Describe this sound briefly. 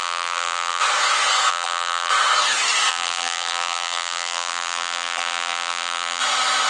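Handheld electric heat gun blowing hot air over wet epoxy resin: a steady rushing noise with a constant fan whine.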